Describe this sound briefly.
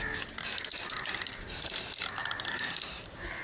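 Aerosol can of gold spray paint hissing in uneven bursts.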